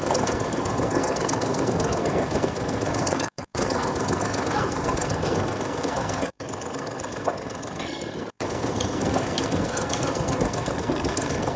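Loud, steady outdoor background noise with indistinct voices, picked up by a camcorder microphone. It cuts out suddenly to silence several times, where the recording stops and restarts.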